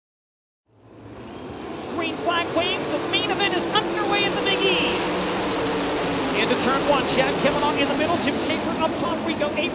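World of Outlaws 410 sprint cars racing in a pack, several V8 engines running hard and rising and falling in pitch on and off the throttle. The sound fades in about half a second in.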